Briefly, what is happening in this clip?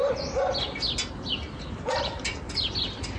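A dog barking at intervals, with small birds chirping throughout and a low steady hum underneath.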